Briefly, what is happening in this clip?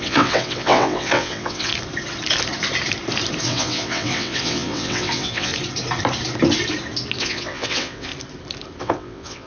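Metal spoon folding a creamy dressing through chopped fruit in a bowl: wet squelching, broken by sharp clicks and knocks of the spoon against the bowl.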